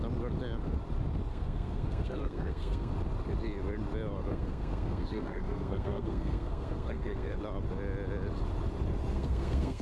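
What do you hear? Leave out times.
Road Prince RX3 Cyclone motorcycle running steadily at road speed, with heavy wind rumble on the microphone. A voice comes and goes over the ride noise, no words clear enough to make out.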